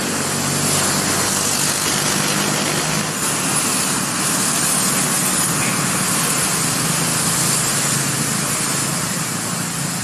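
Steady outdoor background hiss with a faint low hum beneath it, swelling slightly about half a second in and then holding steady.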